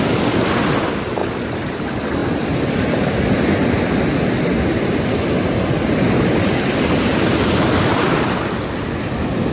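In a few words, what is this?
surf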